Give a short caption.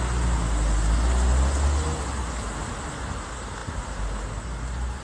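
A motor vehicle passing on a road.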